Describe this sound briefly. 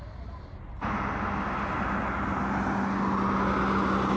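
A car passing on a road.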